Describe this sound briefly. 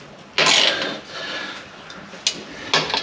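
Hand socket ratchet clicking in quick runs of strokes as nuts are run down onto the aftercooler housing studs.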